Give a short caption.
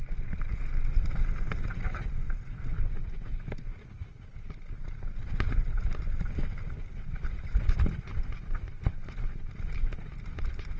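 Mountain bike rattling and clattering down a rocky gravel trail, with wind rumbling on the microphone and a run of sharp knocks from hits on the rough ground.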